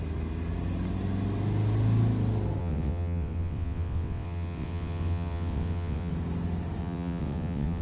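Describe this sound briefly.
Car engine and tyre noise heard from inside the cabin while driving.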